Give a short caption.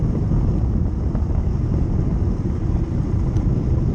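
Motorcycle engine running while being ridden, loud and continuous.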